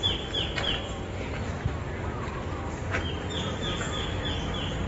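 A bird singing two runs of quick, repeated notes, each note sliding downward: about five notes, a pause, then about six more. Faint outdoor background hiss underneath.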